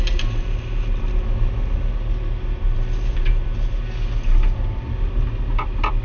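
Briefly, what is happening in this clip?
Mini excavator's diesel engine running steadily, heard from inside the cab as the bucket digs, with scattered knocks and scrapes of the bucket in soil and stones.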